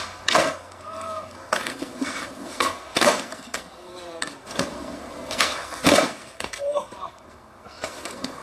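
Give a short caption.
Skateboards doing flip tricks on smooth concrete: many sharp pops of the tail and slaps of the board landing, often in quick pairs, with wheels rolling between them.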